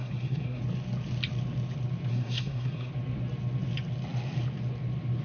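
Close-miked eating of fried chicken: wet chewing and mouth smacks with a few sharp clicks, over a steady low hum.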